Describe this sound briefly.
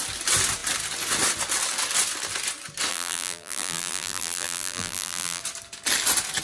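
Aluminium foil crinkling and crackling as hands press and crimp it around the rim of a metal baking pan, going on with a few brief breaks.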